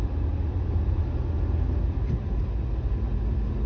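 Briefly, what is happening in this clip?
Car driving through city traffic.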